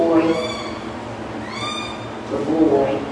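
Bush dog making high-pitched squeaking whines. The clearest is a single call about halfway through that rises and then falls in pitch, with shorter, lower calls near the start and near the end.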